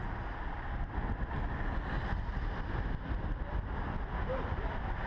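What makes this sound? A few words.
wind noise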